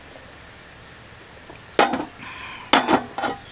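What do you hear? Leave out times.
Two stainless steel camp mugs clinked together in a toast: one sharp clink that rings briefly.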